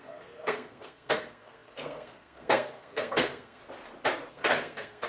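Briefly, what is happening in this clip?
An irregular run of about a dozen sharp clicks and knocks, some in quick pairs, in a small room.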